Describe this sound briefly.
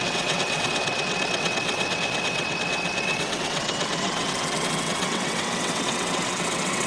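RC UH-1 Huey scale model helicopter spooling up on the ground: a steady mechanical whine that slowly rises in pitch as the rotor gains speed, mixed with the model's onboard sound system playing through speakers glued to its fiberglass canopy.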